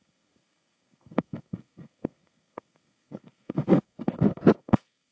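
An irregular run of about fifteen soft thumps and knocks, starting about a second in and loudest just before they stop, close to the microphone.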